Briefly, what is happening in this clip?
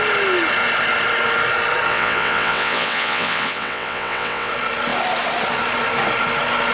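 Electric ice cream maker's motor and gearbox running steadily, turning the canister in its bucket of ice, with a steady whine.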